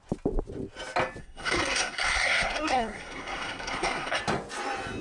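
Steel cross member being worked out of an engine cradle: a few sharp metal knocks, then a longer stretch of clanking and scraping metal against metal.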